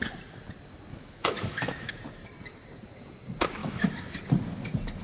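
Badminton rackets striking the shuttlecock in a fast doubles rally: a string of sharp cracks a fraction of a second to about two seconds apart, the loudest about one and a half seconds in and again a little past three and a half seconds.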